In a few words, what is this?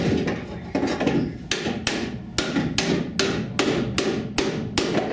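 hammer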